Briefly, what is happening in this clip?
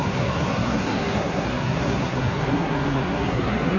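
City street traffic at an intersection: cars driving past in a steady, continuous wash of engine and tyre noise.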